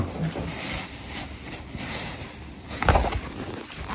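Handling noise and rustling as the phone filming is moved about, with a dull thud about three seconds in and a sharp tap just after four seconds.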